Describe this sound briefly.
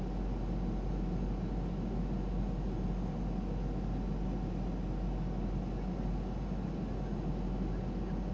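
Steady in-flight cabin noise of a Boeing 737-500, heard inside the cabin at a window seat over the wing: the drone of its CFM56 turbofan engines and the rush of air past the fuselage, with a deep hum and a few faint steady tones.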